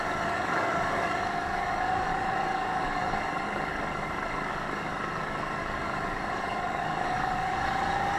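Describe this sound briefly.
Racing kart engine heard from onboard the kart.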